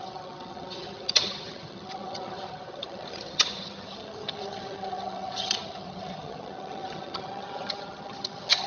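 Sharp clicks and light taps of plastic and metal parts of a Canon copier drum unit's end bracket being handled and fitted, four louder clicks a couple of seconds apart among softer ticks, over a faint steady hum.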